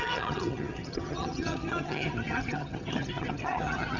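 Men shouting and calling out to one another, with a couple of sharp knocks of a football being kicked about a second in.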